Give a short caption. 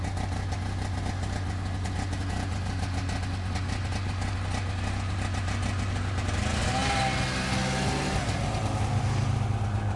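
Small Suzuki 4x4's engine revving under load as it drives through snow and climbs a steep bank.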